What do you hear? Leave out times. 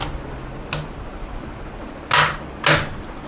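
Plastic push-button pencil box being worked by hand: its compartments snapping open and plastic trays clacking, about seven sharp clicks.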